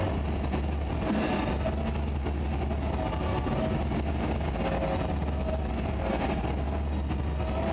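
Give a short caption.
Live band playing loud: a dense, steady wall of amplified sound over a constant low drone, with scattered drum and cymbal hits.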